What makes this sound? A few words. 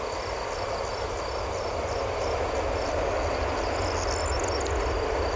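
jet engine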